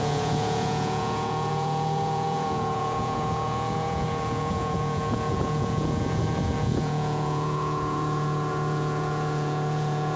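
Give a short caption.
Mariner 15 HP outboard motor running steadily at cruising speed, with water rushing past the hull and wind hiss.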